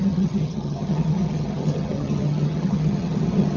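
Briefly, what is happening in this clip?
A loud, steady mechanical rumble with a low drone and faint sliding whines, like a passing train or heavy vehicle.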